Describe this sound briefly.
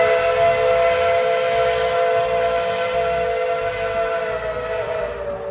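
Steam locomotive's chime whistle blowing one long blast, a chord of several notes held together.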